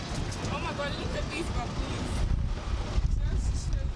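Low rumble of a moving vehicle with wind buffeting the microphone, and faint voices in the first couple of seconds.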